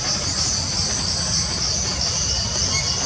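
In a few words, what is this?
insects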